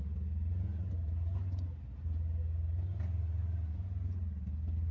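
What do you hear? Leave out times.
Polaris RZR 1000 side-by-side's engine running steadily as it drives a rocky dirt trail, heard from inside the open cab.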